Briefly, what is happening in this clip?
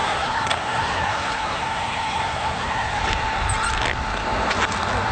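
Handheld blow dryer running steadily: a constant motor whine over rushing air, with a few short clicks as vinyl wrap is peeled off.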